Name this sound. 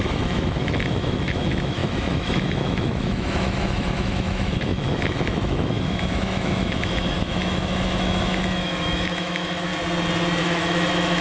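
drone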